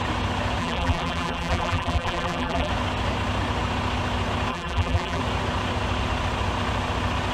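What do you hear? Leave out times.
Diesel engine of a Freightliner semi truck idling steadily beside the dead truck, ready to jump-start it.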